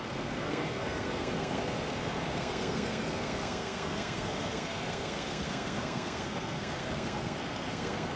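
Steady, even running noise of a large H0 model railway layout in operation, many small model trains rolling on the track, blended into the hall's background.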